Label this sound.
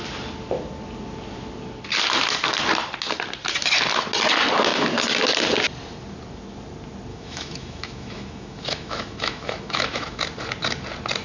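foil pouch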